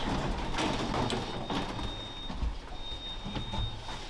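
Elevator doors sliding, with a couple of sharp knocks about a second in and a thin, steady high tone from about halfway.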